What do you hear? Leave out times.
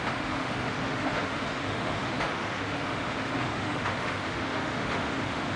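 Steady drone of fire engines running their pumps.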